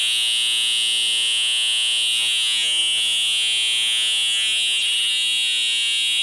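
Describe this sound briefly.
Cerberus Pyrotronics EHM-D fire alarm horn/strobe, a rebranded Wheelock horn strobe, sounding a continuous, uncoded horn signal: one very loud, steady, high buzzing tone.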